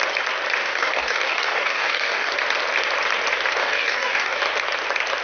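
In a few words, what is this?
applause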